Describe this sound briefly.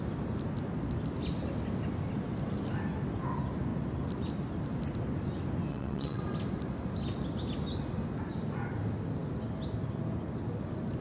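Outdoor park ambience: a steady low background rumble with scattered short, high chirps of small birds.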